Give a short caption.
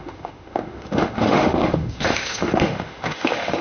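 A cardboard shipping box being opened by hand: a run of irregular rips and scrapes of packing tape and cardboard flaps, with packing foam rustling.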